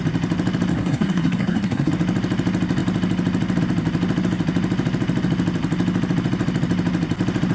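Bajaj Pulsar NS200 single-cylinder engine idling steadily, with a fast, even pulsing. Exhaust is leaking through a crack at the joint between the header pipe and the underbelly muffler.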